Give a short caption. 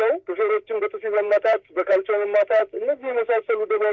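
A person talking in Amharic, with short pauses, in thin, narrow-band sound as if over a telephone line.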